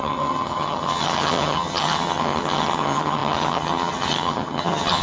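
Scania OmniCity city bus heard from inside the passenger cabin while under way: a steady rumble of engine and road with a faint whine. Sharp rattles or knocks from the bodywork come about two seconds in, again after four seconds, and once more near the end.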